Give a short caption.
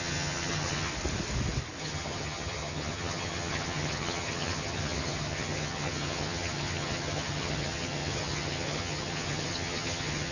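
Heavy tropical-storm rain falling steadily on lawn, pavement and trees.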